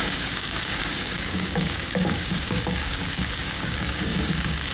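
Chopped garlic, ginger and cumin seeds sizzling in hot oil in a non-stick wok, being fried to a light golden colour, with a wooden spatula stirring and scraping now and then across the pan.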